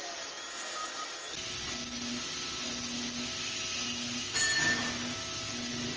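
Electric arc welding on a steel tube frame: the arc makes a steady hiss, with a short louder burst about four and a half seconds in.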